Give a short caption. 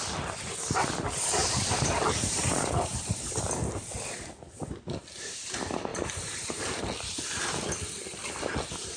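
Malamute panting as it pulls on a skijoring line, over a run of irregular crunching and scraping of skis on snow.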